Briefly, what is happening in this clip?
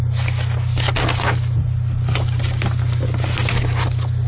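Steady low electrical hum on the recording.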